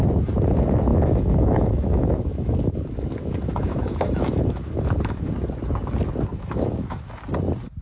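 Footsteps crunching on gravel and rock along a desert trail, under a heavy low rumble on the microphone. The rumble drops away about seven and a half seconds in, leaving sharper, separate crunching steps.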